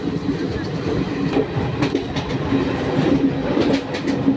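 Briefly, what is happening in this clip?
Express passenger train running along the track, heard from inside the coach.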